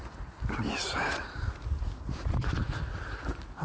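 A dog on a lead giving a short vocal sound about a second in, and another brief one near the end, over low thumps and rumble from walking and handling.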